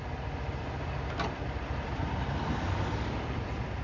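Semi truck's diesel engine idling: a steady low rumble with a brief click about one and a half seconds in.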